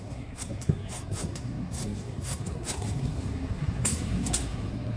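Tailoring scissors snipping through cloth in a quick run of cuts, about two to three snips a second.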